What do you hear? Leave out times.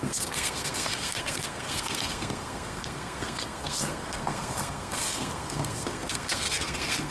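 A 15 cm square of origami paper being folded and creased by hand: many short papery rustles and scrapes as fingers press and slide along the folds.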